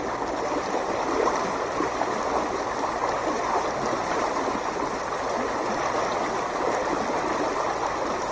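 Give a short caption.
Water rushing steadily out of a sluice-gate outlet into a canal.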